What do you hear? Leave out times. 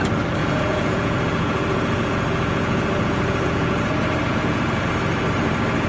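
Excavator's diesel engine running steadily.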